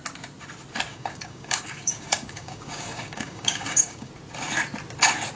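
Scattered small clicks and light scrapes of a 1920s APM box camera's film-advance winding key being turned by hand as it is worked into the slot of the film spool.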